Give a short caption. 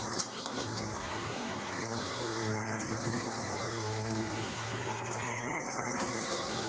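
Cordless stick vacuum running steadily while its floor head is pushed through shaggy rugs, the brushroll crunching through the shag pile, with a thin steady whine over a low hum.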